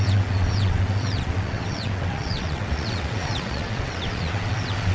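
Chicks peeping steadily: a string of short, high chirps falling in pitch, about three a second.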